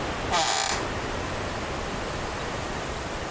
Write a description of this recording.
A recording of an abandoned building doorway, listening from the inside out. Soft wind and distant city hum is interrupted by a cracking door. Recorded with ZOOM H5.